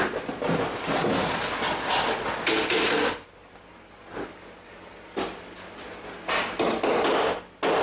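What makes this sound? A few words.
scraping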